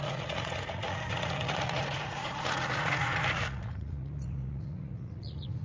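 Huina radio-controlled toy dump truck driving over gravel: its electric motor and gearbox whirring and small stones crunching and clicking under the tyres, cutting off abruptly about three and a half seconds in as the truck stops. A few faint bird chirps follow, over a steady low hum.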